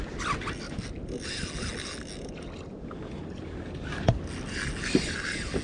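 Wind buffeting the microphone and water lapping against a kayak hull, with a few sharp knocks, the loudest about four seconds in.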